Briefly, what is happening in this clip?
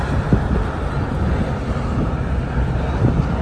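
Road and engine rumble of a car driving on a highway.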